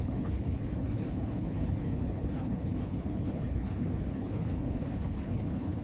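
Steady low roar of an airliner cabin in flight: jet engines and rushing air heard from inside the passenger cabin, even and unbroken.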